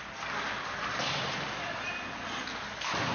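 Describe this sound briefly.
Ice hockey play on the rink: skates scraping the ice and sticks working the puck.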